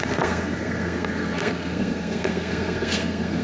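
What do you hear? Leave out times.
Handling noises from a cardboard mailing box.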